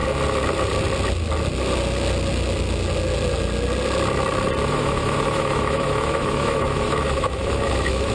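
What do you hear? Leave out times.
ATV engine running steadily while riding a rough dirt trail, its note shifting a couple of times with the throttle.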